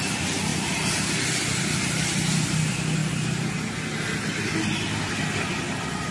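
Road traffic: a steady low engine hum, loudest about halfway through, with motor scooters passing.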